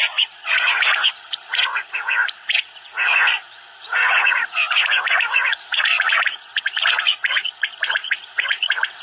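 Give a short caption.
Common quail (Coturnix coturnix) calling.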